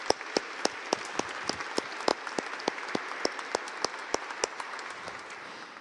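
Audience applauding steadily, the clapping fading a little toward the end.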